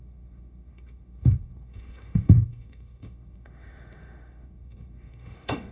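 Hands working jewelry-making pliers, a jump ring and beads on a work surface: a few soft knocks about one and a half to two and a half seconds in and another near the end, with light clicks between.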